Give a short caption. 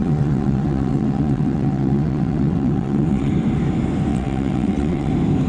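Steady cabin noise of a jet airliner in cruise flight: an even, low rush of airflow and engines, with a faint steady hum above it.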